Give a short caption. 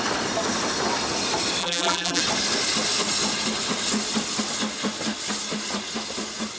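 BR Standard Class 9F 2-10-0 steam locomotive working slowly.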